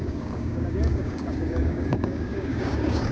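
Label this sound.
wind and water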